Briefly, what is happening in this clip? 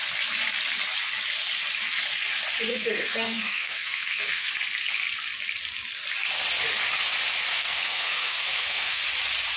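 Fish shallow-frying in hot oil in an iron kadai: a steady, loud sizzle, with oil spooned over the fillet.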